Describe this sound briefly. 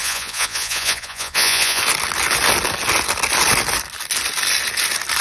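Thin tissue paper crinkling and rustling as hands unfold it from around a small brass charm.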